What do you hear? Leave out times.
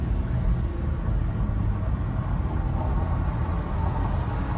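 Car driving on a multi-lane road, heard from inside the cabin: a steady low rumble of tyres and engine.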